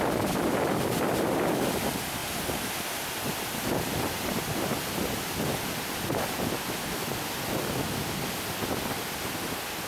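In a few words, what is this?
river rapids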